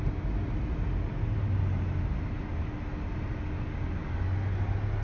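Mercedes-Benz E-Class heard from inside its cabin, the engine and tyres giving a steady low rumble and hum as it rolls slowly along.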